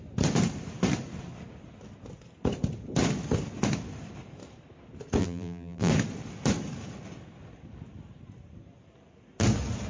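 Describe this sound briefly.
Aerial firework shells bursting overhead in a rapid barrage of sharp bangs, each trailing off in an echo.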